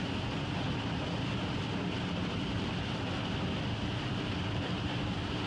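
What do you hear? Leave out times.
Bait-fish processing plant machinery running with a steady hum under a rain-like hiss of water sprays.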